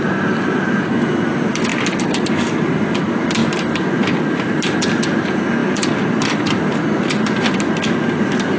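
Small two-wheeled drawing robot driving over sheets of paper, giving off a string of irregular sharp clicks and light rattles from about two seconds in until near the end, over a steady faint hiss.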